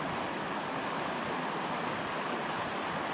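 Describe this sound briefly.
Shallow mountain stream rushing steadily over rocks.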